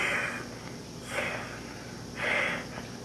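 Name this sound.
breathing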